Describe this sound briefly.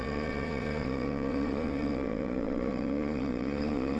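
Kubota B2601 compact tractor's three-cylinder diesel engine running steadily while the front loader digs out soil.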